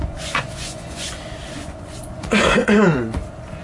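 A woman clears her throat once, about two and a half seconds in, with a short falling voiced rasp.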